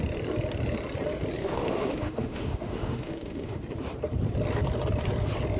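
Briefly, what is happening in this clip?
Wind rushing over the microphone and the rumble of a mountain bike's tyres rolling over a bumpy dirt trail, with scattered clicks and rattles from the bike.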